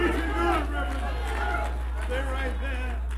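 Congregation members calling out, several voices overlapping, with a man shouting and clapping, over a steady low hum. The voices die down near the end.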